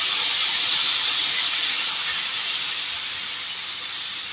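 Water being poured into a hot kadai of fried-down spiced potatoes and raw banana, sizzling with a steady hiss that slowly fades.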